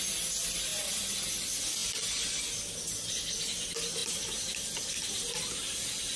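Metal spoon clicking against a plastic bowl and a plate as an egg-coated chicken cutlet is lifted out and set down: a few sharp clicks, clustered in the middle, over a steady hiss.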